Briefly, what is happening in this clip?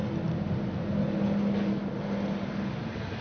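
A motor vehicle's engine running, a steady hum that drifts in pitch.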